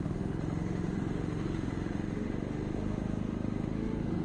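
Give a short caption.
A motor vehicle's engine running.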